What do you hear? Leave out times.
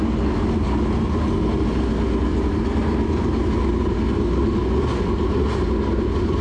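Dirt late model race car's carbureted V8 idling steadily, now running after its ignition timing, which had been set way too high, was corrected.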